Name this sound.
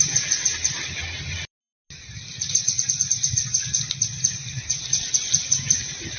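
bird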